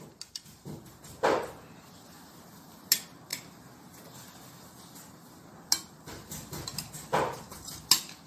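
Metal spoon clinking and scraping against a ceramic bowl and plates as fruit salad is scooped out and served: a dozen or so sharp clinks in clusters, with a couple of longer scrapes.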